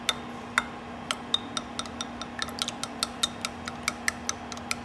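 Eggs being beaten with a utensil in a bowl: quick, irregular clinks of the utensil against the bowl, several a second, over a steady low hum.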